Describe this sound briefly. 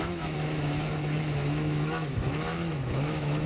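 Large radio-controlled aerobatic plane hovering nose-up on its propeller.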